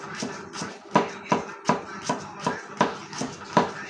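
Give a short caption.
Kitchen knife slicing garlic on a thick wooden chopping block.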